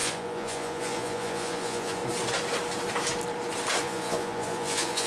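Papers and other items being handled and pulled out of a backpack: a short rustle at the very start, then scattered light clicks and rustles over a steady hum.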